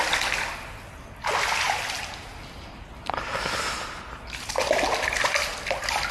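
A hooked trout splashing at the water surface in about four separate bursts as it is played toward the landing net.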